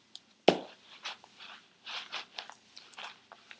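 Scuffing and rustling of a Nike Mercurial soccer cleat being pulled onto a foot that no longer fits it, close to the microphone, with one sharp knock under a second in.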